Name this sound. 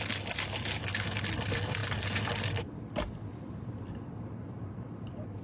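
drink shaker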